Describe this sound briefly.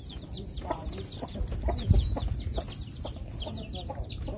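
Chickens in the background.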